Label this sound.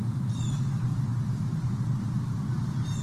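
ambience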